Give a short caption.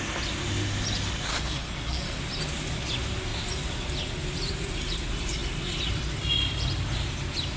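Outdoor background noise: a steady low rumble with scattered faint clicks and a few short, high chirps.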